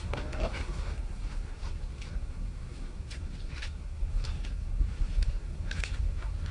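Footsteps of 5-inch stiletto-heel sandals on carpet: a rustle and a few clicks as the wearer stands up, then soft, irregular steps.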